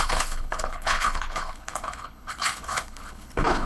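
Plastic wrapping on a sealed trading-card box crinkling and tearing as it is opened by hand, a busy run of quick crackles and clicks.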